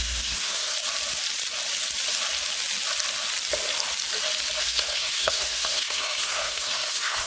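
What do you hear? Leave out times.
Ginger-garlic paste frying in hot oil in a pan, stirred with a wooden spatula: a steady sizzling hiss with many small pops.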